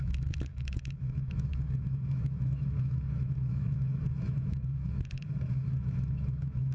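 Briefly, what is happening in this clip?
Steady low road and wind rumble from travelling along a road, with scattered small clicks and rattles.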